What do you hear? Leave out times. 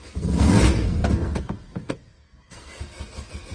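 A 2011 Hyundai Sonata's GDI four-cylinder engine being cranked by its starter in three tries with short pauses between them.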